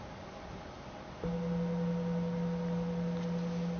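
A singing bowl struck once about one and a half seconds in, then ringing on steadily with a low hum and a clear higher tone above it. The strike signals the start of a short meditation session.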